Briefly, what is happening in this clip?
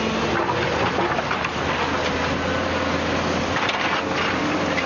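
JCB tracked excavator's diesel engine running steadily under load with a constant hum, while the bucket digs and scrapes through rocky soil with scattered knocks of stone.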